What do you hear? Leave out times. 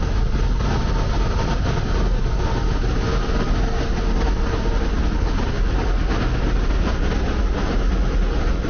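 A bus running at speed on a highway.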